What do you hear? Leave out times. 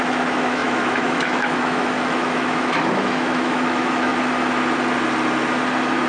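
Diesel engine of a backhoe loader running steadily as its arm breaks into a wooden shack, with a few sharp cracks of splintering boards.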